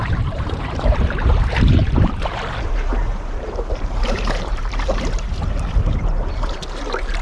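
Kayak paddling on open sea, with irregular water splashes from the paddle strokes over wind rumbling on the microphone.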